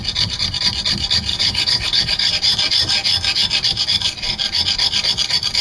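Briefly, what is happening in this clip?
A knife blade scraping barnacles and marine growth off a bronze boat propeller blade in quick repeated strokes.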